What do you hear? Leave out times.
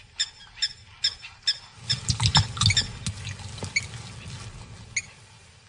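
Leopard chewing on a freshly killed bird.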